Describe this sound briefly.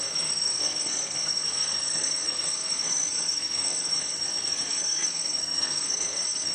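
Heavy belt-driven lathe running and cutting steel as it turns a large cylinder. A steady high-pitched metallic whine sits over dense, even machining noise.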